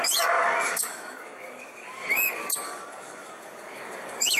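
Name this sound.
birds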